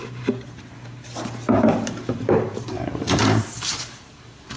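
Cardboard earbud packaging handled on a wooden tabletop: two sharp knocks, the loudest sounds, a little under two seconds in and again about a second later, then cardboard rubbing and sliding as the inner box is drawn out of its sleeve.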